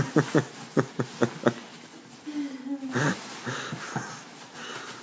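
A person laughing in a quick run of wheezy breaths for nearly two seconds. After that comes softer rustling as a sleeping bag is pushed and squeezed into a backpack.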